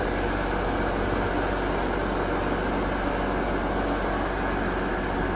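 DB class 218 diesel-hydraulic locomotive's engine running steadily, with a faint high whine from about a half to four and a half seconds in.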